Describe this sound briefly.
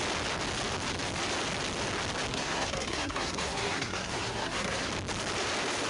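Tamil thappu frame drums played by a drum troupe in dense, rapid strokes without let-up. The drumming is loud enough to overload the microphone into a constant distorted roar.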